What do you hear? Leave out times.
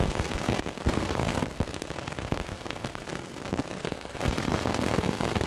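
Cassini's plasma-wave data from a faint Saturn ring-plane crossing played as sound: a steady static hiss crackling with the pops of dust particles striking the spacecraft.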